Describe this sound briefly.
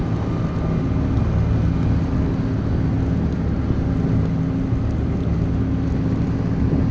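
Steady, loud rumble of a Boeing 737-800's CFM56 engines and airflow heard from inside the cabin.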